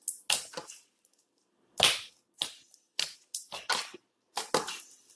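Homemade glue slime being squeezed and pulled apart by hand: a string of irregular short wet squelches and pops, the loudest about two seconds in.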